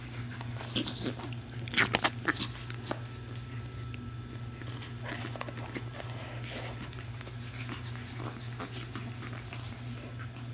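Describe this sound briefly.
Shih Tzu puppies playing, with scattered small clicks and noises over a steady low hum.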